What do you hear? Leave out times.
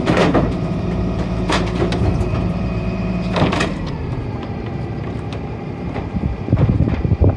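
Dennis Phoenix refuse truck's diesel engine running steadily.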